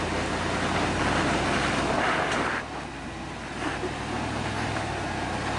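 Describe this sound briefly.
Hummer H2's V8 engine running steadily under load as the truck crawls over a steep dirt trail.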